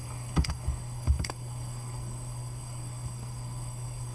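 Two sharp clicks from computer input about a second in and a second apart, over a steady low hum.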